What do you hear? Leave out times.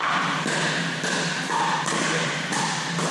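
Pickleball rally in a gym.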